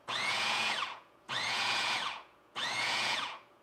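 Food processor with a metal blade pulsing an egg and cheese batter: three short runs of the motor, each under a second and about a second and a quarter apart, the whine rising as the blade spins up and dropping as it stops.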